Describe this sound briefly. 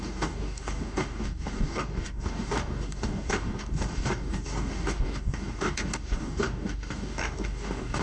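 Small clicks, taps and scrapes of metal skewers and a knife against a metal tray as sheep liver and offal are cut and threaded onto skewers, over a steady low background rumble.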